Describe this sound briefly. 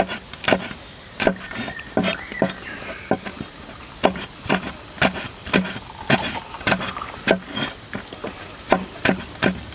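Cleaver knife slicing red chili peppers on a wooden cutting board.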